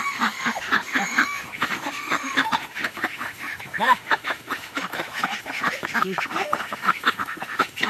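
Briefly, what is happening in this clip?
A flock of domestic ducks quacking in quick, overlapping calls as they crowd round to be fed.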